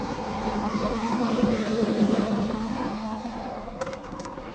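Semi truck passing on the interstate highway: a swell of tyre and engine noise with a steady hum, building to its loudest about two seconds in and then fading away.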